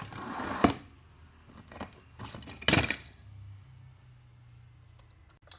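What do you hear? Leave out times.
Hands handling die-cast toy cars and their packaging.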